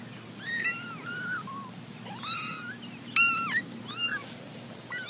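Very young kittens mewing: a string of short, high-pitched mews, each rising then falling in pitch.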